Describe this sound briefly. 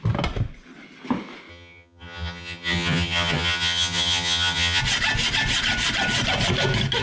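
Hacksaw cutting through the black plastic mounting ear of a Ford Coyote drive-by-wire throttle pedal clamped in a vise: steady back-and-forth sawing strokes. A few light clicks and knocks come first.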